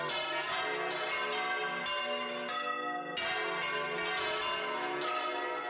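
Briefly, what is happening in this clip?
Bronze church bells swung full circle in a Valencian volteig, several bells of different sizes ringing together in a dense, unbroken peal of overlapping strikes.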